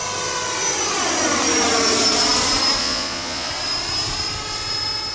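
90 mm electric ducted fan of a Freewing Eurofighter Typhoon RC jet whining in flight as the model passes by, growing louder to a peak about one and a half seconds in and then easing off.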